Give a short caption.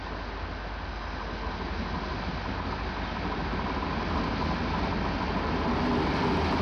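A double set of CP Series 0450 diesel multiple units approaching and passing close by.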